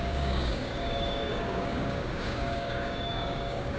In the station hall, Station broadcast message sound, Luggage, lunar New Year
Binaural recordings, Sony PCM D100+ Soundman OKM II